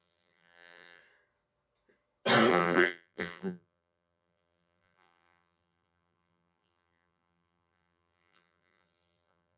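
A person clearing their throat: a faint breath in, then one loud throat-clear lasting about a second, followed at once by a shorter second one. A couple of faint ticks come later.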